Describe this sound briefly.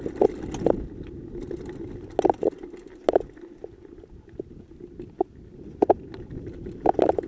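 Mountain bike rolling fast down a rocky dirt trail: a steady rumble of the tyres over dirt and gravel, broken by frequent sharp clatters and knocks as the bike jolts over rocks, some coming in quick clusters.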